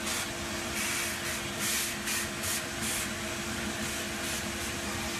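Vacuum cleaner running through a long hose, with a steady hum under a loud rushing suction hiss. The hiss surges and eases several times as the nozzle is worked.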